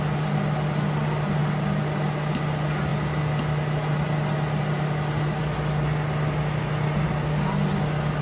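A steady low hum, with two faint, light clicks about two and a half and three and a half seconds in.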